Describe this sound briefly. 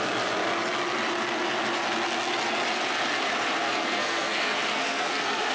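A field of NASCAR Whelen Modified race cars running around the oval, their V8 engines making a loud, steady, many-layered drone with pitches that drift slowly as the cars lap.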